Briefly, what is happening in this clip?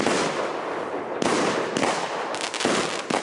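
Fireworks display: aerial fireworks bursting in rapid, continuous succession, a dense run of bangs and crackle with no pause.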